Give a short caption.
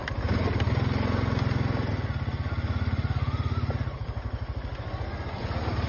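ATV engine running steadily under way, a low drone heard from the rider's seat that eases off briefly a couple of times.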